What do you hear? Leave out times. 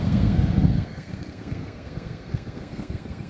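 Bus engine running close by, a low rumble mixed with wind buffeting the microphone.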